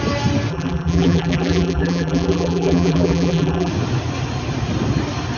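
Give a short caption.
Indian Railways sleeper-class passenger coaches rolling past on the track. Their wheels rumble.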